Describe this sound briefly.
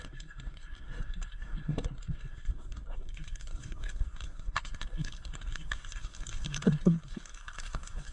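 Underwater camera audio: a muffled low rumble of water with scattered clicks and knocks.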